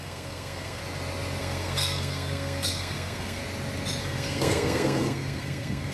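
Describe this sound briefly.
Tomra reverse vending machine running with a steady low mechanical hum as a drink container is fed into its glass slot.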